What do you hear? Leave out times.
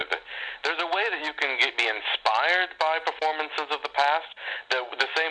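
Continuous talking by one voice, sounding thin like a radio or phone line.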